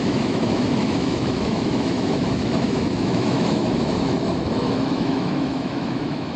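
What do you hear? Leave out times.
A train passing close by.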